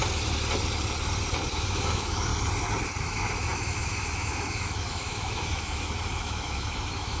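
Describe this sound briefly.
Diesel engine of a heavy road-construction machine running steadily, with a strong low rumble.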